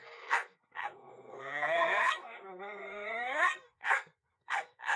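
A dog barking at a cat: a few short sharp barks, with two longer drawn-out growling cries rising in pitch in the middle.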